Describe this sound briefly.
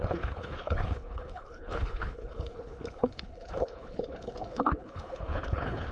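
Muffled water gurgling and sloshing, with scattered knocks.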